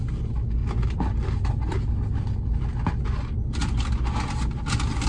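Paper fry packaging rustling and crinkling as it is handled, with scattered clicks, denser from about three and a half seconds in. A steady low hum from the car runs underneath.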